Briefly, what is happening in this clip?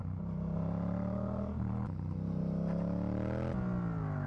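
Yamaha MT-07's parallel-twin engine with a Mivv exhaust, heard from on the bike, its revs rising and falling with the throttle through tight corners.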